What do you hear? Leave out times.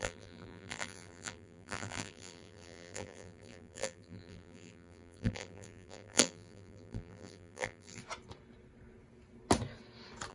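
Cardstock handled on a tabletop while a Stamp & Seal tape runner lays adhesive along the back of a paper panel: soft paper rustles and scattered sharp clicks.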